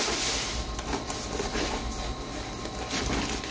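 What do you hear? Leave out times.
ARMR Moto Raiden 2 leather motorcycle trousers being handled and turned over in the hands.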